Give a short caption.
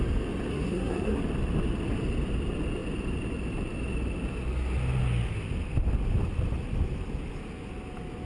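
Riding on an electric skateboard: wind buffeting the camera microphone over the rumble of the wheels on tarmac.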